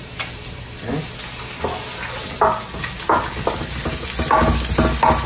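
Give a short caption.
Sliced red onions sizzling in hot oil in a square Copper Chef pan while a wooden spoon stirs them, knocking and scraping against the pan.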